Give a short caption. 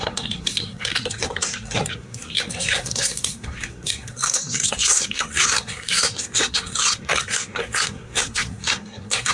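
Close-miked eating by hand: wet chewing and lip smacks, with the squish of curry-soaked rice being pressed together in the fingers.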